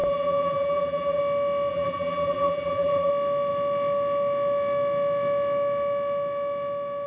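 Ship's horn sounding one long, steady blast at a single unwavering pitch, fading away near the end.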